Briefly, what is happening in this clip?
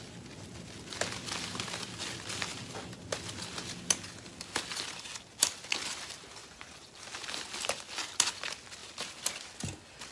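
Rustling and crinkling of artificial leaves being handled and pushed into a moss wreath, with a few short sharp clicks scattered through it.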